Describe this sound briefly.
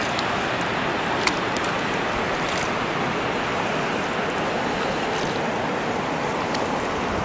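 Steady rushing hiss of water along the hull of a sea kayak being paddled, with a few faint drips and small splashes.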